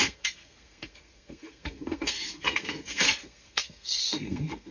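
Cardboard shipping box being handled and cut open with a box opener: intermittent scraping and rustling with a few light knocks.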